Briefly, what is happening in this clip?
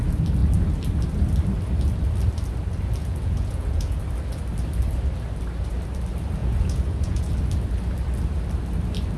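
Steady rain falling, with many close drops ticking, under low rolling thunder that swells up several times.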